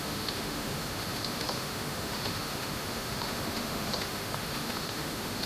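Computer keyboard typing: faint, irregular key clicks, a few at a time, over a steady low hiss.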